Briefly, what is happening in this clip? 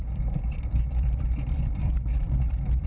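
Wind rumbling steadily and loudly on an action camera's microphone during a mountain-bike ride on a dirt trail, with a constant rattle of the bike and tyres over the loose ground.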